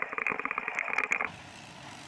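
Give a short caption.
Loud, dense rattling and clattering from an action camera carried on a mountain bike descending a rough dirt trail at speed.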